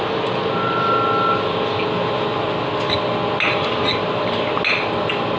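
Cutlery clinking against a plate while eating, a few light clicks with the two sharpest about three and four and a half seconds in, over a steady background hum.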